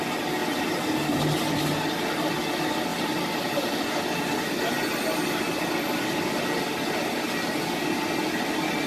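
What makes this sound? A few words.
band saw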